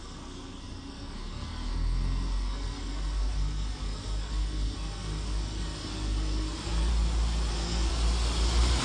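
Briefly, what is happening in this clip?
Two coupled Class 172 Turbostar diesel multiple units running past along the platform.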